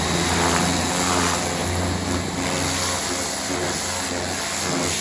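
High-pressure cleaner running steadily: an even motor and pump hum under the hiss of the water jet spraying the mower's deck.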